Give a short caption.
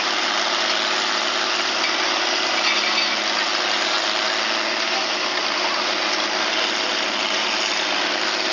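Antique farm tractor engines running at a tractor pull, mostly a steady, dense rushing noise.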